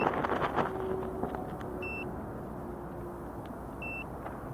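A drone's piezo beeper giving short high beeps, one every two seconds, three in all, over a faint hiss with scattered faint clicks.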